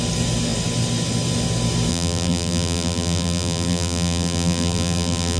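A steady low mechanical hum with a high hiss over it and a faint thin whine, unchanging throughout, with no distinct events.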